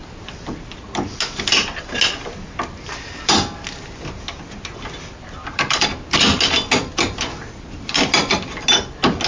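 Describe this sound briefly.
Hand ratchet wrench clicking in short, irregular runs, with scattered metallic clinks, as it is worked on the bolts of a Datsun Roadster's front brake backing plate.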